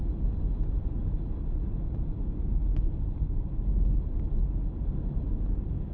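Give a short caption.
Steady low rumble of a moving car, road and engine noise heard from inside the cabin.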